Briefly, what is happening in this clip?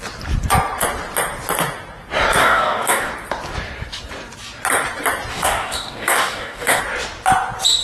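Table tennis ball clicking off bats and table during play.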